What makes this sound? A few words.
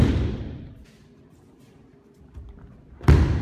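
breakfall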